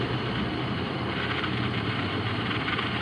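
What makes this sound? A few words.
brazing torch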